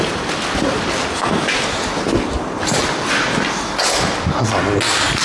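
Footsteps scuffing over grit and debris on a concrete floor: irregular steps with short knocks, and two louder gritty scrapes in the second half.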